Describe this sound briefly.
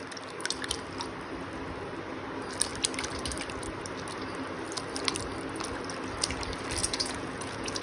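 Water sloshing and splashing as hands rinse bunches of mushrooms in a basin of water, with small drips and clicks throughout.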